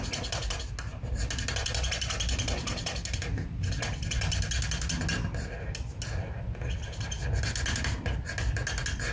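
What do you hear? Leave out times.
Coloring marker's nib scratching on cardstock in short, quick strokes while a small stamped present is coloured in, coming in several spells with brief pauses between them.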